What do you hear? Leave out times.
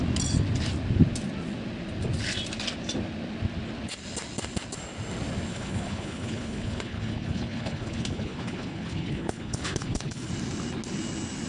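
TIG welding of a stainless steel tube frame: the arc hisses in stretches that start and stop, with light metallic clicks and clinks of the tubes, filler rod and torch being handled.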